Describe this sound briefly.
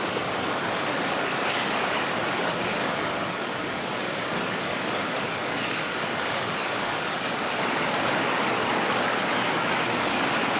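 Sea water washing and lapping, with wind.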